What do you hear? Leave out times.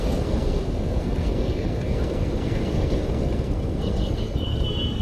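Steady wind rumble on a helmet-mounted action camera's microphone at riding speed, mixed with the running engines of a column of motorcycles and the rider's scooter.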